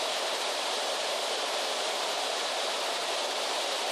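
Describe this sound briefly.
Steady rushing of water pouring over a low stone weir into a river pool.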